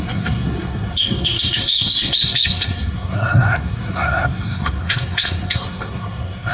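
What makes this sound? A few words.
animal calls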